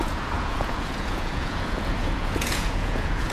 river Spree canal, Unterwasserstraße, Berlin, Germany - night, water fall, walking
river flows in the opposite direction here, night crows
Sonopoetic paths Berlin
3 September 2015